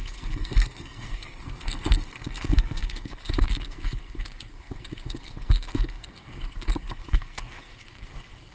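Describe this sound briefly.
Mountain bike riding fast down a dry, rocky dirt trail: the tyres rumble over dirt and stones while the bike rattles with many small, irregular knocks.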